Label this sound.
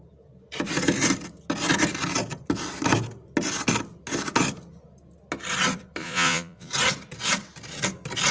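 freezer frost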